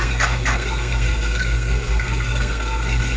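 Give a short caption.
IBM 5150 personal computer running with a steady low hum and hiss from its power supply fan and drives while it boots from floppy. A few faint, scattered clicks sound over it.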